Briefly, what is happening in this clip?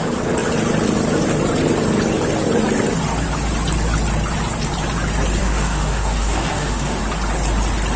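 Water trickling and spattering steadily down the tiers of a stone garden fountain into its basin.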